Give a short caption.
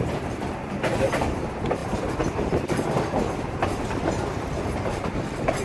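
Narrow-gauge passenger train rolling on the rails, a steady rumble with a sharp click from the wheels now and then.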